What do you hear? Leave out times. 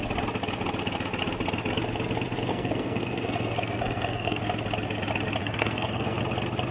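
C2 Corvette's V8 engine running steadily at idle and low speed as the car creeps along and parks.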